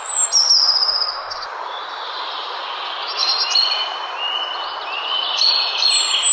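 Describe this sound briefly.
Songbirds singing.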